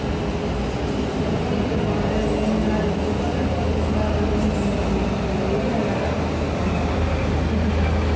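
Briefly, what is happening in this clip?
Jet airliner engines running at taxi power.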